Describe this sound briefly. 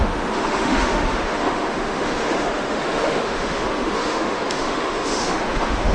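Shallow mountain river rushing steadily over a rocky riffle.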